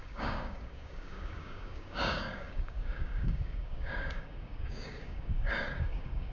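A mountain-bike rider breathing hard while resting after a tiring ride: four loud breaths, about two seconds apart, over a steady low rumble.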